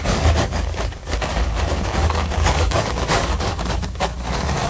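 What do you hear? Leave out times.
Fingernails scratching rapidly over a stretched canvas print held right at the microphone.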